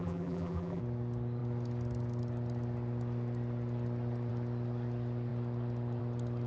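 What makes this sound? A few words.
electrical hum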